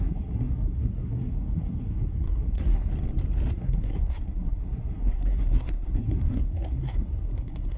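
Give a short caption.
Car driving on a snow-packed road, heard from inside the cabin: a steady low road and engine rumble, with patches of light crackling coming and going.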